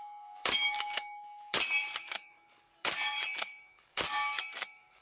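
Remington 870 DM Magpul 12-gauge pump-action shotgun firing double-aught buckshot, five shots about a second and a quarter apart. Each shot is followed by the ringing of the struck steel targets, with smaller clacks from the pump being worked between shots.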